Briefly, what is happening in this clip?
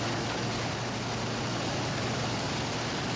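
Allis-Chalmers All-Crop self-propelled combine running while it cuts and threshes grain: a steady low engine hum under a broad, even rush of machinery noise, loud and unchanging.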